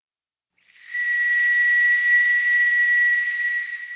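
A breathy, high whistle holding one steady note for about three seconds, starting about a second in and fading away near the end.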